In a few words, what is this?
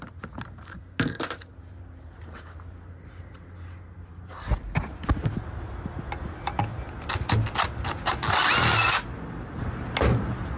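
power drill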